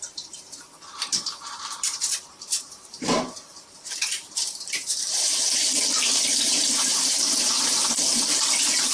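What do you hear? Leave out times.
Water running from a tap into a sink during handwashing.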